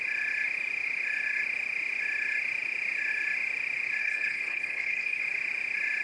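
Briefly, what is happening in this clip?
Night chorus of crickets and frogs.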